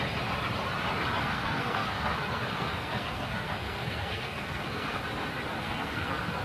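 A steam-hauled passenger train running away into the distance, the rumble of its coaches' wheels on the rails slowly fading.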